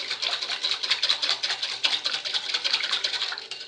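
Wire whisk beating fast in a glass bowl, a quick run of light clinking strokes against the glass while gelatin powder is dissolved in hot water. It tapers off near the end.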